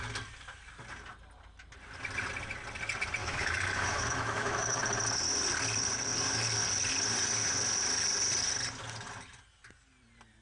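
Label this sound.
power tool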